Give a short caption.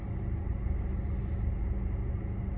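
Steady low rumble and hum of a car with its engine running, heard inside the cabin, with a few faint rustles now and then.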